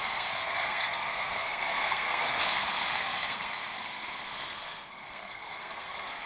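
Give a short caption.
Bicycle riding off-road: a steady rush of tyres rolling over rough ground mixed with wind on the head-mounted microphone.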